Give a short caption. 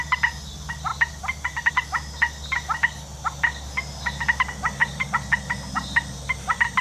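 Chorus of treefrogs, yellow treefrogs among them, calling in dense streams of short rapid notes.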